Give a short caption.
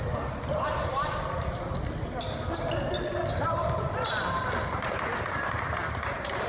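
Volleyball rally in a gym: the ball is hit in a series of sharp, scattered slaps, with players and spectators shouting and chattering.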